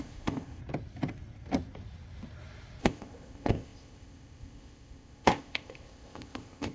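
Irregular sharp knocks and clicks, about ten of them, from hand work taking the wiper arms off a van's windshield cowl, over a low steady background rumble.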